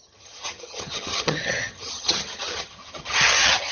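Polystyrene packing foam rubbing and scraping against a cardboard box as it is worked out, with scattered small clicks and a louder scratchy stretch about three and a half seconds in.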